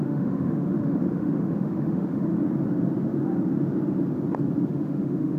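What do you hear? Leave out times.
Steady low rumble of engine-driven equipment running.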